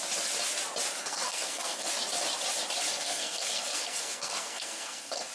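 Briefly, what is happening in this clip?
Noodles sizzling in a hot wok as they are stirred and tossed, with a steady frying hiss and repeated sharp clicks and knocks of chopsticks and wok against metal at irregular intervals.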